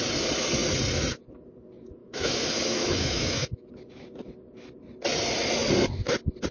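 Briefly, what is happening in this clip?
Cordless drill boring holes through a thin aluminium strip backed by wood.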